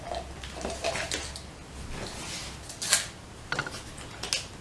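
A few short, sharp clicks and rustles of small objects being handled, the clearest three coming in the second half.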